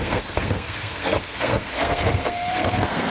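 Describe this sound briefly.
Jet engines of jet-powered drag cars running loud at the starting line, firing afterburner blasts.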